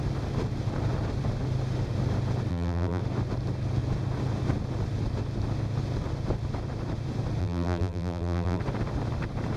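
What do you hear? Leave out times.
Motorcycle riding at a steady speed: the engine's low, steady drone under heavy wind buffeting on the microphone.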